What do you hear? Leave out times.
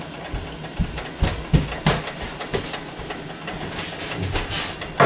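A spoon clinking and knocking against a saucepan while tomato purée is spooned into simmering rice and stirred.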